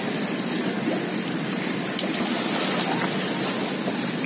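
Steady rushing wind and sea noise at the shoreline, with a couple of faint clicks about two seconds in and near the end.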